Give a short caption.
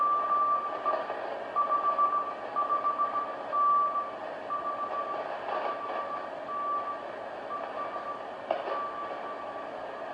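Morse code (CW) signal on the 40 m band heard through a 1942 SOE Type 3 Mk II spy set's receiver: a single steady beat-note tone keyed in dots and dashes over constant receiver hiss.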